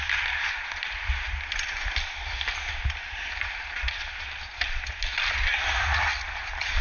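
Ice hockey skates scraping and carving on the rink ice during fast skating, with scattered sharp knocks of sticks and puck, under a low rumble on a helmet-mounted camera.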